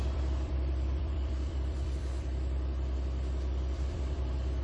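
Fishing boat's engine running steadily under way, a constant low rumble, with the rush of the churning wake behind the stern.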